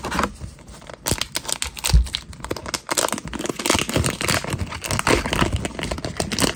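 Foil wrapper of a One Piece Card Game booster pack being torn open and crinkled as it is pulled back from the cards: a dense, crackling run of rips that gets louder about a second in.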